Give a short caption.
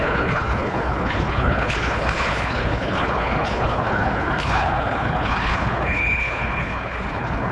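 Ice rink ambience during a youth hockey game: spectators and players talking and calling out, with scattered knocks of sticks and puck on the ice and boards.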